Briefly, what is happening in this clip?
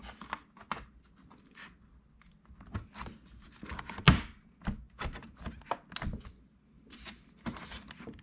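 Plastic clips of a Lenovo Legion 5 laptop's bottom cover snapping loose as the panel is pried off by hand: a string of sharp clicks and snaps.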